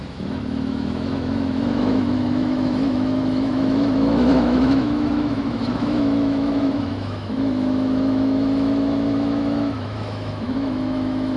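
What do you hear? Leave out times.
Yamaha XTZ750 Super Ténéré's parallel-twin engine running under way on a dirt track.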